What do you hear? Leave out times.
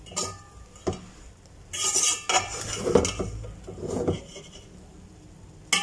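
Metal slotted skimmer scraping and knocking against a metal cooking pot as cooked pulao rice is lifted and turned, in a series of separate strokes. One knock late on rings briefly.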